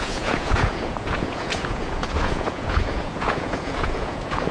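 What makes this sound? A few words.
footsteps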